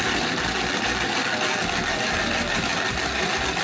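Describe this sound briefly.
Crayola Paint Maker toy's motorized mixer running with a paint pot in it.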